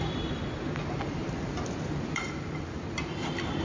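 Yellow pea tikkis sizzling in oil in a nonstick frying pan over a steady low hum, with a few sharp clicks of a metal slotted spatula against the pan, the loudest about two and a half seconds in.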